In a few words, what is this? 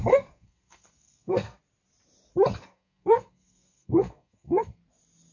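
dog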